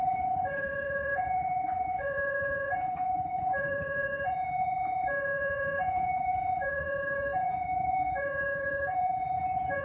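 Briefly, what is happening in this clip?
Railway level-crossing warning alarm sounding a steady two-tone signal, high and low tones alternating at an even pace, over the rumble of a passenger train's coaches running over the crossing.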